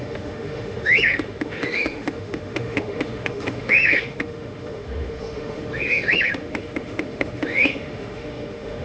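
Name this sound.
cockatiel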